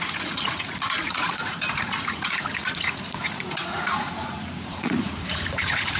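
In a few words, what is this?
water splashing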